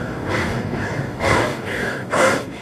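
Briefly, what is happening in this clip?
A man panting hard, out of breath after intense exertion.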